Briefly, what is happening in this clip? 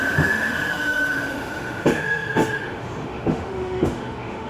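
A diesel-hauled passenger train passing.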